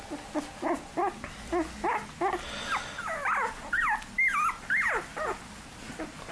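Young puppies whimpering: a run of short squeaks, about three a second, then longer whines that rise and fall in pitch before they stop.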